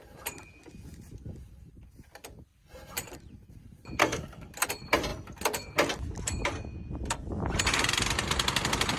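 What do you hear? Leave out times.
Grain auger's small petrol engine being pull-started by its recoil cord, a run of sharp yanks and clatter.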